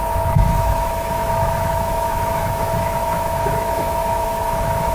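Steady two-tone electrical whine over a low background rumble, with one soft low thump about half a second in.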